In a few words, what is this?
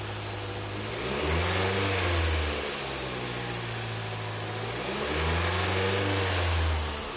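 car engine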